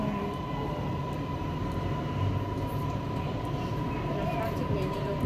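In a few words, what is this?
metro train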